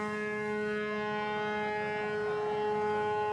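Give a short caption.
A ship's horn sounding one long, unbroken blast at a steady pitch.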